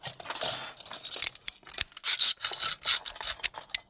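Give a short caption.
Metal hand tools scraping, clicking and rattling against a door lock in quick succession, as someone tries to force it open.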